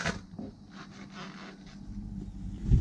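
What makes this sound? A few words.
pouring water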